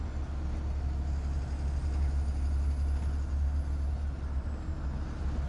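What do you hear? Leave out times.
A 2004 Blue Bird 3800 school bus running down the road, heard from inside the cab: the DT466E diesel engine's steady low drone with road noise.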